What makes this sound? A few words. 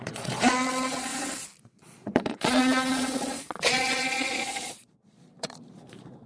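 electric ratchet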